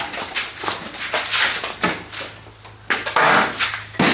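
Knocks and scrapes of a Honda HRX217 push mower being handled off plastic milk crates and set back down on its wheels on a concrete floor, with the loudest knocks in the last second and a half.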